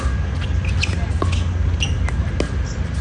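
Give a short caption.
Pickleball paddles striking a hollow plastic ball in a rally.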